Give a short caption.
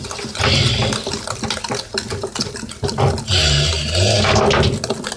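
Wire whisk beating eggs and sugar in a glass bowl: quick clicking of the wires against the glass over a wet sloshing.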